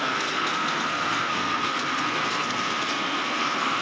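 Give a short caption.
Heavy hail pelting down onto the roof and ground.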